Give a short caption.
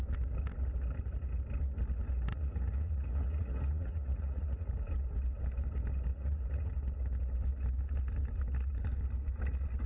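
Mountain bike rolling at speed over a gravel and dirt trail, heard through a bike- or helmet-mounted action camera: a steady heavy wind rumble on the microphone over the crunch and rattle of tyres and bike on the loose surface.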